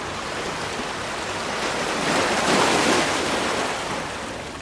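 Ocean surf: a continuous rushing wash of breaking waves that swells to its loudest about two and a half seconds in, then eases off.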